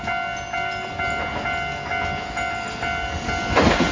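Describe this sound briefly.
A level-crossing warning bell dings steadily while a Hiroshima Electric Railway articulated tram approaches.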